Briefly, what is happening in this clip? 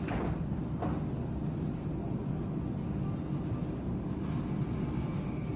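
Bombardier C951 metro train at a station: rapid door-closing warning beeps.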